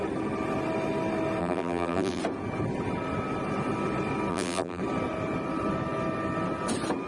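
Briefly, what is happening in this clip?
Putzmeister 49-5 truck-mounted concrete pump running.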